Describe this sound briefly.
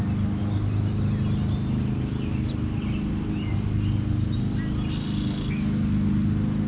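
Birds chirping now and then in short calls.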